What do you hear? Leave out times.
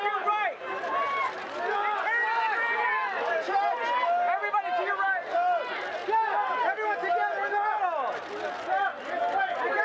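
A crowd of many voices calling out and talking over one another, continuous and fairly loud, with no single voice standing clear.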